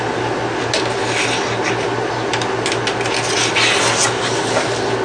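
Paper page of a paperback coloring book being handled and turned by hand: a small sharp tick about half a second in, then soft rustling and sliding of paper, strongest as the page turns near three and a half seconds in.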